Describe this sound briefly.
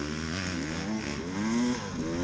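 KTM 300 two-stroke dirt bike engine revving as it is ridden, its pitch rising and falling repeatedly with the throttle.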